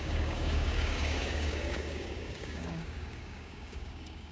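A car driving past, its engine and tyre noise swelling to a peak about a second in and then fading away.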